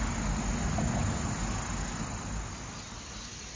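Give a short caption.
Insects chirring steadily in a thin, high, unbroken tone.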